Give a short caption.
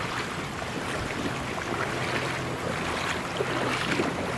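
Stream current rushing and splashing around legs wading against the flow.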